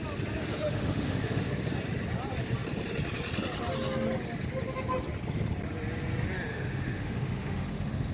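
Steady road and engine rumble heard from inside a moving vehicle in busy street traffic, with indistinct voices in the background. Two short beeps sound near the middle.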